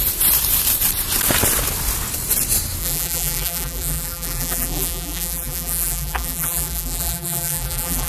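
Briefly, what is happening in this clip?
Animals rustling and scuffling in their bedding.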